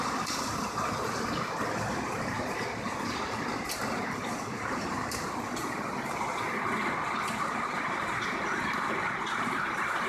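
Heavy hail and rain pelting a street and parked cars in a dense, steady rush, with scattered sharp ticks of hailstones striking close by.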